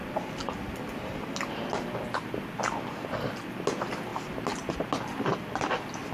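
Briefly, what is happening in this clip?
A person eating lasagna: chewing and mouth smacks, with irregular sharp clicks and taps throughout.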